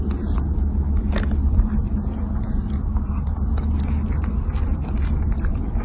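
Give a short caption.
Baby macaque biting and chewing soft fruit: scattered small wet clicks and smacks of eating over a steady low rumble.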